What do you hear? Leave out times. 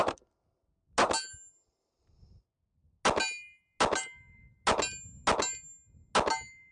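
Smith & Wesson Bodyguard 2.0 .380 ACP pocket pistol being fired.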